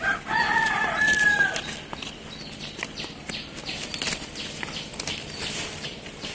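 A rooster crows once, faintly, a single drawn-out call lasting just over a second, starting about half a second in; a sharp tap comes just before it.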